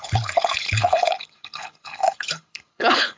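A person gulping down a drink close to the microphone, a little glug glug, with two deep gulps about half a second in, then a few smaller liquid sounds and a short louder noise near the end.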